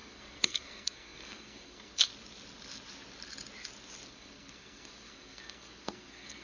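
Hands squeezing and kneading cornstarch-and-water slime in a glass bowl: quiet wet handling with a few short sharp clicks, the loudest about two seconds in.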